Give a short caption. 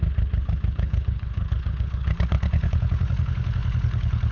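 Ursus C-330 tractor's two-cylinder diesel engine running loud while working a field, with a clear chugging firing beat.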